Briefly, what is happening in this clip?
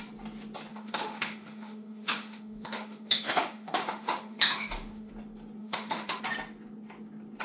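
Scissors cutting around a metal can: a long run of short, irregular metallic snips and clicks as the blades work through the thicker can wall. A steady low hum runs underneath.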